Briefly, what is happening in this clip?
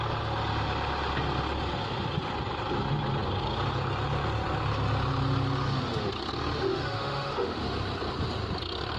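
Belarus 510 tractor's diesel engine running while its front loader lifts and dumps loads of manure, the engine note rising and falling as the loader works.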